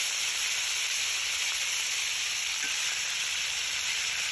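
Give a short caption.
Marinated chicken pieces frying in hot oil in a cast-iron skillet: a steady sizzling hiss, with a few light clicks of metal tongs against the pan as the pieces are turned.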